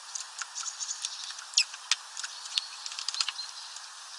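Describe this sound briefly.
Rain pattering on the window and feeder.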